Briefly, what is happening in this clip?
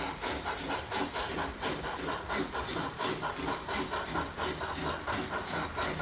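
Model train running on a layout: a steady, busy clatter.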